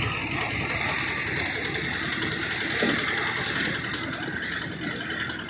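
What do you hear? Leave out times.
Loaded diesel dump trucks driving along a dirt road, their engines rumbling with tyre noise and slowly fading as they pull away.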